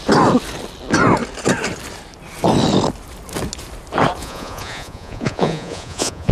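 Film soundtrack, playing quietly: men's short grunts and strained breaths, one every second or so, over faint scuffing and rustling, with a low rumble near the end.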